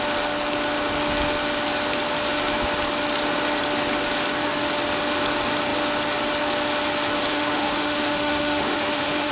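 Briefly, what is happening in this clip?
Oil rig machinery running steadily: an even rushing noise over a constant hum made of two steady tones.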